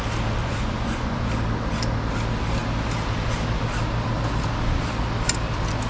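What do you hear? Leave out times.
A steady low motor drone.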